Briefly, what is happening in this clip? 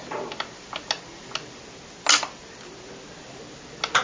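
Ellex Ultra Q YAG laser clicking sharply with each pulse as it is fired on a vitreous floater.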